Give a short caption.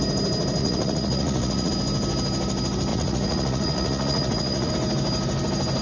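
Bell 206B3 JetRanger in flight, heard from inside the cabin with the doors removed: a loud, steady drone of its rotor and Allison 250 turboshaft engine, with thin, high, steady whines over it.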